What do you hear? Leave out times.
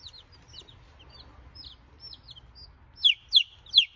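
Baby chicks peeping: short, high, falling peeps, often in quick runs of three to five, over a faint low hum.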